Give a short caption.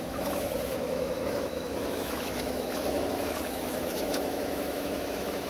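Electric motors and gearboxes of scale RC crawler trucks whining as they crawl over rock and through mud and shallow water.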